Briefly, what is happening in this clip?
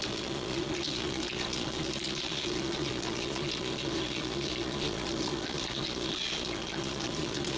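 A corgi working at an egg with her mouth: irregular small clicks, licks and crunches as she bites and licks at it. A steady low hum runs underneath.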